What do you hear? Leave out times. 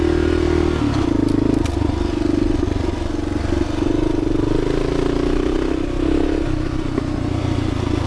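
Kawasaki KLR650's single-cylinder engine running steadily while riding a dirt trail, its pitch wavering a little with the throttle, along with clattering from the bike over the rough, rocky surface.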